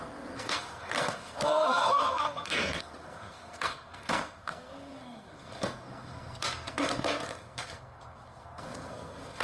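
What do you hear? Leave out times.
Skateboards doing flip tricks on smooth concrete: many sharp pops of the tail and slaps of the board landing, often in quick pairs, with wheels rolling between them.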